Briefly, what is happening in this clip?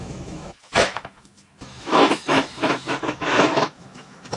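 Close-up household cleaning and handling sounds in short separate bursts: scattered knocks and taps.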